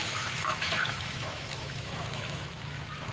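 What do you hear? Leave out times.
Chili soup simmering and sizzling in a large metal wok.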